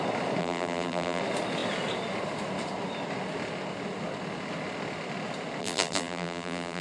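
PATCO Speedline train running through an underground station, heard from the cab: a steady rolling rumble of wheels and motors that slowly grows quieter, with a few sharp clicks near the end.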